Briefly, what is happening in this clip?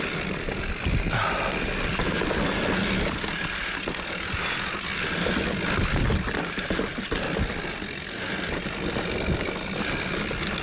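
Mountain bike ridden over a rocky trail: the tyres roll over dirt and rock, and the chain and frame rattle, with frequent knocks as the wheels hit rocks.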